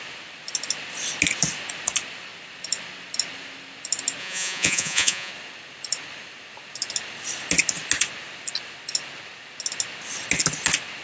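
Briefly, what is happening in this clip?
Computer mouse clicks and keyboard keystrokes, coming irregularly in small clusters of a few sharp clicks with short pauses between.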